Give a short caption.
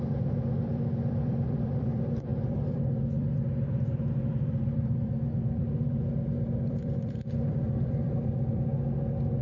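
Ocean Jet fast ferry's engines droning steadily with a deep, even hum, heard from inside the passenger cabin.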